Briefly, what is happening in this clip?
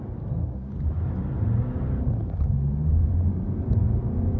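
Mercedes-Benz C220d's four-cylinder diesel engine accelerating hard, heard from inside the cabin.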